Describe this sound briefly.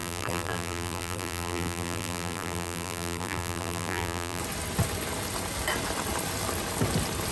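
Tomato, beef and egg stew simmering in a wok: a steady low sizzle and bubbling, with now and then a small pop.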